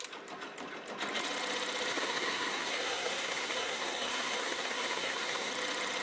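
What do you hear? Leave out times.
Commercial embroidery machine stitching a cap at speed.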